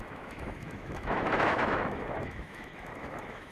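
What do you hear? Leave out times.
Wind buffeting a moving action camera's microphone over a low rolling rumble from travel along pavement, with a few faint clicks.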